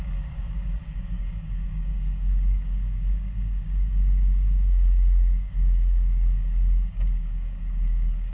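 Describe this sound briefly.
Car driving slowly, a steady low engine and road rumble heard from inside the cabin.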